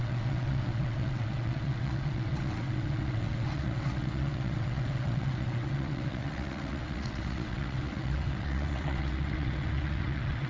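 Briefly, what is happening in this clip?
A heavy machine's engine running at a steady speed, a constant low hum.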